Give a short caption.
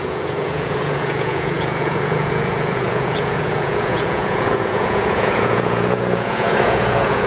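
Rolls-Royce Trent 700 jet engines of an Airbus A330-300 rumbling during its landing roll.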